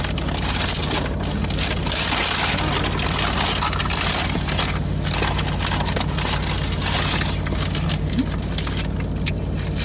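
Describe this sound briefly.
Takeout food packaging rustling and crinkling with scattered clicks and scrapes as it is opened and handled, over a steady low hum inside a parked car.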